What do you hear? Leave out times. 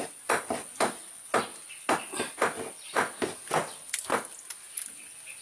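Sharp knocks.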